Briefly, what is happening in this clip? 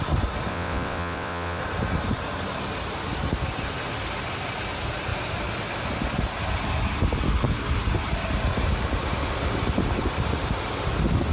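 1977 Lincoln Mark V's V8 engine idling steadily, heard with the hood open.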